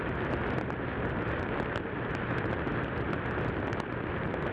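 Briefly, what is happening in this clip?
Yamaha TDM parallel-twin motorcycle running at steady cruising speed, its engine drone mixed with heavy wind rush on the on-board camera's microphone.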